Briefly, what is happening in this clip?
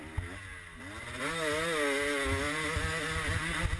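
KTM 250 two-stroke motocross bike's engine heard from the rider's helmet, revving up and dropping back again and again as it is ridden, with knocks over the bumps.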